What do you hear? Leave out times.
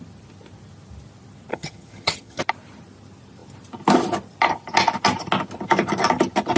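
Hands handling soldering-station parts: the iron's rubber cable, a plastic holder ring and a folded sheet-metal stand.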